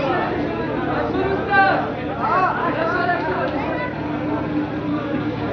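Chatter of many men talking over one another in a crowded room during a meal, one voice briefly louder just before one and a half seconds in, over a steady low hum.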